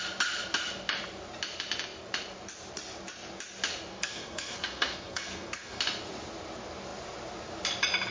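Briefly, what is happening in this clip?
Hammer blows on a steel tong blank on an anvil, forging the offset of a pair of tongs.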